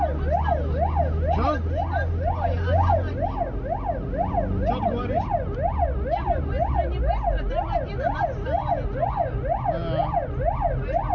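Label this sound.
siren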